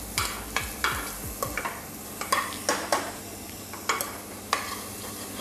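A slotted spoon scraping and knocking against the inside of a pressure cooker as chopped vegetables are stirred, with the low sizzle of the vegetables frying in ghee underneath. The scrapes come irregularly, several a second at times.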